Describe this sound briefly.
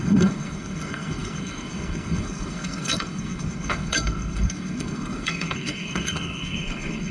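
Scattered clicks and taps of a chef's knife against a wooden cutting board as a lemon is cut in the hand, over steady insect chirping and buzzing.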